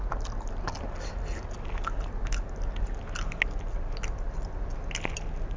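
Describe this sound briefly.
Close-miked eating: a man chewing mutton curry with wet smacks and clicks of lips and tongue, sucking the curry off his fingers. A steady low hum runs underneath.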